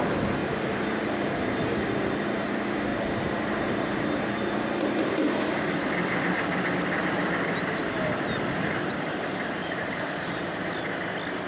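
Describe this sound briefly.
Steady whine and hum of helicopter turbine machinery running.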